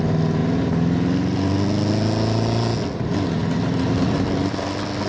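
Motorcycle engine running under way, rising in pitch as it pulls for about three seconds, then dropping suddenly and carrying on lower. It sounds bad; the rider says something is up with the exhaust.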